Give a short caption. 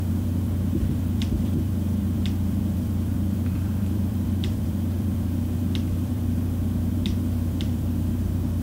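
A steady low hum with about a dozen short clicks at uneven intervals, from a computer mouse as layers are selected in a drawing program.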